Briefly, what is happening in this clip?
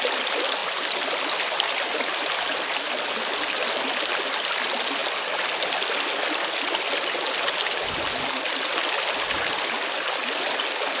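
Steady rushing of flowing water, unbroken throughout, with a few faint low bumps now and then.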